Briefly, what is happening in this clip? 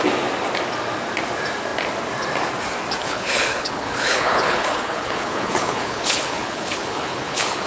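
Sneakers tapping and scuffing on a hard tiled floor: about a dozen irregular light taps.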